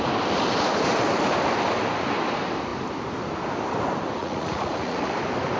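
Ocean surf washing ashore: a steady rush of waves that swells about half a second in and then eases.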